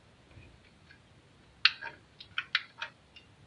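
A quick run of about six short, sharp clicks or taps, starting about one and a half seconds in and lasting a second and a half.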